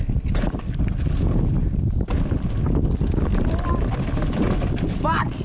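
Mountain bike, a 2019 Specialized Stumpjumper 29 alloy, descending a rough dirt trail: a steady rumble of tyres on dirt with knocks and rattles from the bike over bumps, and wind buffeting the action camera's microphone.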